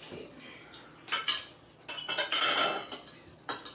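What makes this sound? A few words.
cutlery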